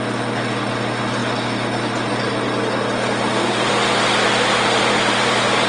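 Planer-molder running steadily as a pine board feeds through its cutters: a constant motor hum under a hiss that grows louder about three seconds in.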